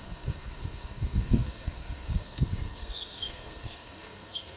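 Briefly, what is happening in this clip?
Steady high drone of insects calling in the forest, with scattered short bird chirps.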